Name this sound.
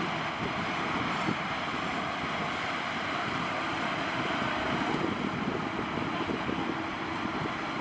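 combine harvester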